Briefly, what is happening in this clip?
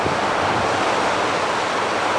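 Spring ice drift on a river: a dense mass of broken ice floes moving downstream, giving a steady rushing hiss as the floes rub and grind against each other, with a few faint clicks.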